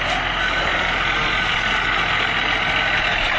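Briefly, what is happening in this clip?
Claas Arion 630 tractor's six-cylinder diesel engine running steadily while ploughing.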